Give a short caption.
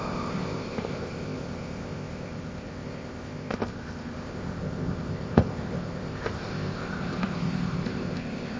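A steady low mechanical hum, like an engine running.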